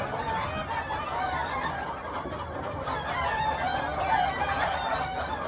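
A large flock of chickens, many of them roosters, clucking and calling over one another in a continuous din, with roosters crowing among them.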